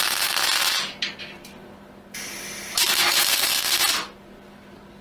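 Electric arc welding on thin-wall steel box section: two short crackling bursts of a little over a second each, a couple of seconds apart, typical of tack welds.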